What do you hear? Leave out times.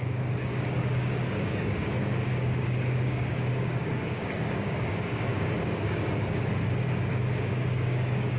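Steady low mechanical hum under a broad rushing noise.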